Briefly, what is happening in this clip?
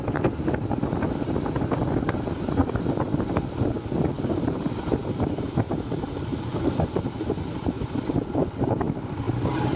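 Royal Enfield Himalayan's 411 cc single-cylinder engine running steadily as the motorcycle rides along a rough dirt track.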